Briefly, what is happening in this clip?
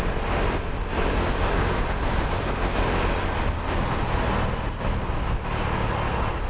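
Motorcycle riding at speed: steady wind rush on the microphone mixed with engine and road noise, heavy in the low end.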